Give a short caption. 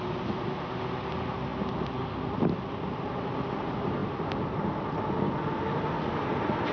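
Aventon Adventure e-bike under way: a steady whine from its rear hub motor that drifts slowly up and down in pitch with speed, over tyre and wind noise.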